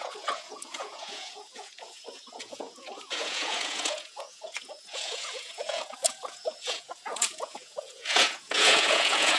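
Chickens clucking, with two longer rushes of noise about three and a half and eight and a half seconds in, the second the louder.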